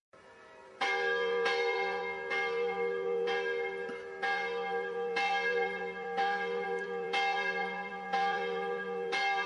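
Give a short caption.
Church bells swinging and ringing in a Sunday service.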